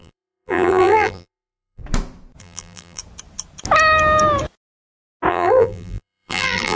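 A cat meowing four times: short calls, one long level meow in the middle, and a wavering, drawn-out one at the end. Between the first two meows comes a quick run of clock-like ticks, about six a second.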